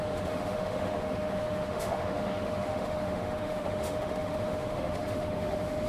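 Interior of a Mercedes-Benz O530G Citaro articulated bus under way: a steady engine and road rumble with a constant mid-pitched whine, and a couple of faint clicks about two and four seconds in.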